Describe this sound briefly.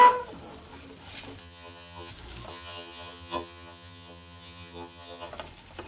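Dosa frying on a nonstick pan, with faint sizzling and crackling, while a spatula and knife scrape and tick under its crisp edges to loosen it for flipping.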